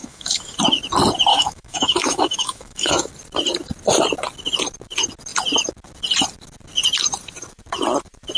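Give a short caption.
A person eating close to the microphone, chewing and crunching in irregular bites.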